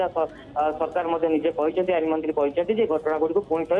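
Speech only: a correspondent talking steadily over a telephone line, with thin, telephone-quality sound.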